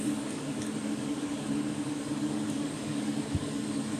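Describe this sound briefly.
Steady mechanical hum from a running motor, with a slow regular pulse in it. A few light knocks from handling break in.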